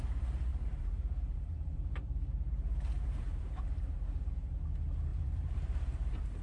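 Steady low rumble of a fishing boat at sea, its engine running mixed with wind on the microphone, with a couple of faint clicks.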